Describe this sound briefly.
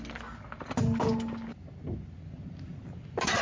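Hard plastic toys cracking and crunching as a car tyre rolls over them.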